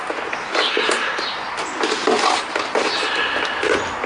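Scattered clicks and knocks of a hard plastic airbox being handled while a new rubber fitting is pushed and worked into one of its holes. There are half a dozen sharp taps, the loudest about two seconds in.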